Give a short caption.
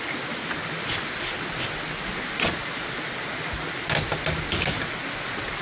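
Bamboo poles knocking and clattering as they are handled and set against a bamboo frame: scattered single knocks.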